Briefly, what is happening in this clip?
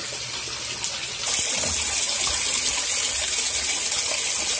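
Water running steadily from a tap onto a wet stone floor.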